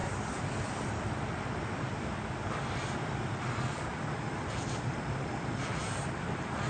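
Steady outdoor background noise, like distant traffic, with short high, hissy bursts about every second.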